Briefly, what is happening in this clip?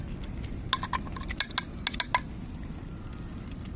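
Cats eating kibble from a dish, with faint crunching and ticking.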